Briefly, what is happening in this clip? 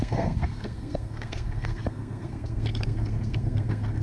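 A motor vehicle engine running steadily.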